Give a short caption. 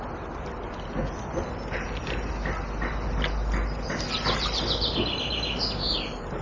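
Birdsong.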